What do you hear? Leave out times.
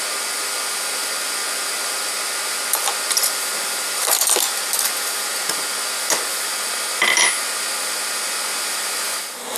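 Forge air blower running steadily, forcing air into the coal fire, with a few sharp metal knocks.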